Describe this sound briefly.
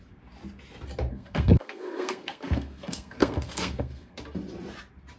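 Hands unboxing and handling plastic toy pieces and packaging.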